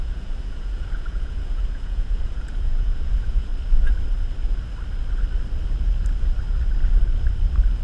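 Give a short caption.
Wind rumbling steadily on the microphone over small waves lapping against a plastic kayak's hull, with a few faint light knocks.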